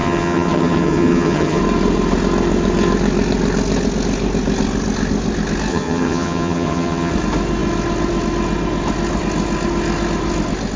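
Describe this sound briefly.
Meter-gauge diesel train running.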